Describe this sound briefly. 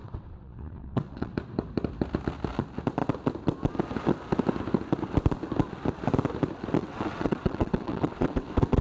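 Aerial fireworks going off. A few separate bangs come first.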